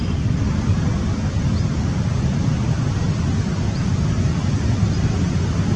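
Steady outdoor background rumble and hiss, heaviest in the low end, like wind on the microphone. A brief high-pitched trill sounds for about a second at the start.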